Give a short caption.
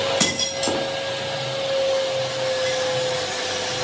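Lathe machining metal: a steady whine from the cut, wavering slightly, over a running-machine hiss, with a few sharp metallic clinks.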